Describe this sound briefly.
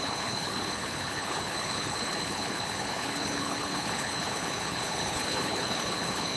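FTPEG-1000 compound air-bubble film machine running: a steady mechanical hum and hiss with a constant high whine over it.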